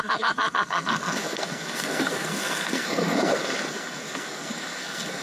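A person laughing hard in quick, even bursts for about a second and a half, then the steady wash of river water around a drifting packraft.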